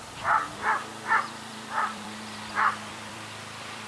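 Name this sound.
frog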